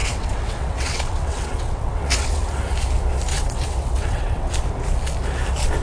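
Footsteps crunching on a sandy trail strewn with dry fallen leaves, at a steady walking pace, over a low steady rumble.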